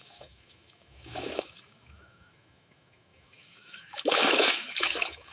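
Water splashing and streaming off a wet cast net as it is hauled out of a pond, in a few loud bursts starting a little after three and a half seconds in. Before that it is mostly quiet, with one brief faint sound about a second in.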